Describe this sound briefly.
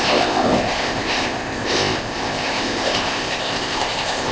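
Small electric motor and gears of a battery-powered radio-controlled model car running laps, a steady whirr with tyre rumble that swells and fades as the car comes near and goes away.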